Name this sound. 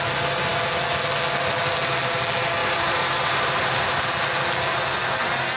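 drone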